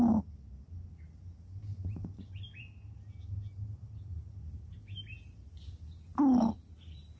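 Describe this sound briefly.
Coucal calls at a nest.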